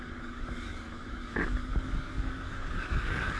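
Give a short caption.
Inflatable tour boat's engine running at speed, with water rushing and splashing along the hull and wind buffeting the microphone. Several sharp thumps come as the boat bounces over the chop.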